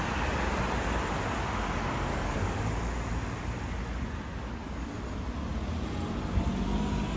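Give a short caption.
Road traffic: a steady low rumble of cars.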